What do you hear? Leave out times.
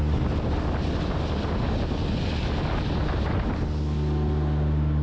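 Boat engine running steadily under way, with water rushing past the hull.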